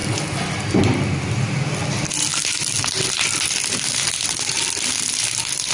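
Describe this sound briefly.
Small whole brinjals frying in a spoonful of oil in a nonstick pan.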